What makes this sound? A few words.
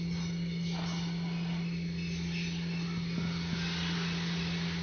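pot lid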